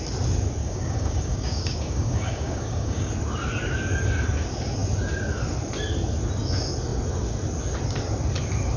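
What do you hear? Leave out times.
Outdoor ambience.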